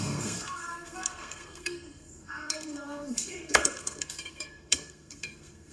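Cutlery clinking and scraping against dishes: a series of sharp clinks and taps, the loudest about four seconds in.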